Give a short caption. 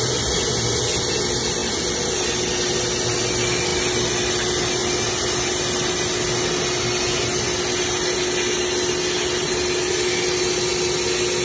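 2011 Trident TR 45E CNC drilling and tapping center running quietly, a steady hum and whir with one constant tone.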